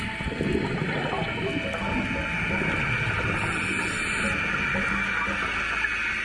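Muffled underwater sound picked up by a diving camera's microphone: a steady rush of water with gurgling.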